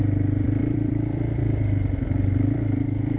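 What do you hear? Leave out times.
ATV engine running steadily while riding a dirt trail.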